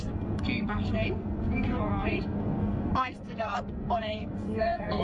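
Steady engine and road drone inside a moving car's cabin, with voices talking over it.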